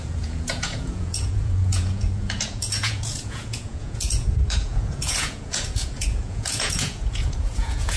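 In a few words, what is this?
hand tools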